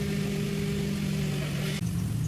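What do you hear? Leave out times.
Engine running steadily at idle, a low even drone.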